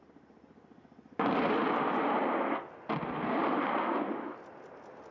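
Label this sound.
rocket launch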